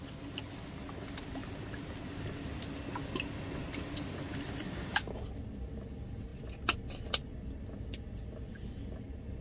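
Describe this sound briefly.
Chopsticks clicking and scraping against a stainless steel plate as a rice dish is mixed.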